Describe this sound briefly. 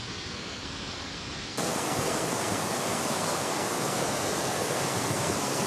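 Steady rushing noise of muddy floodwater in torrential rain.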